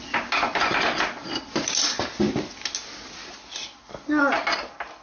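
Steel connecting rods and their big-end caps clinking and knocking against the engine block and studs as they are worked loose and pulled out of the upturned block: a quick run of sharp clinks over the first couple of seconds, then a short ringing clang.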